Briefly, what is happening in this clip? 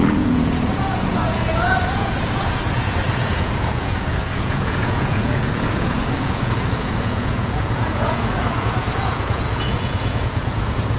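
Street traffic: motorcycle tricycles and other vehicles running along the road in a steady low rumble, with people's voices in the background.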